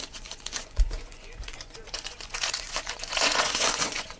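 Foil wrapper of a Panini Prizm football card pack crinkling and tearing as it is opened by hand. It comes in irregular rustling bursts, loudest just after the start and again around three seconds in.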